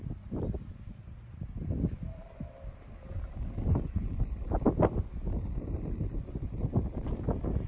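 Wind buffeting the microphone: a gusty low rumble that swells and fades, with a few brief knocks from the camera being handled.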